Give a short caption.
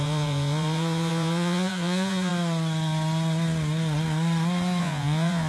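Chainsaw revved in a few quick blips.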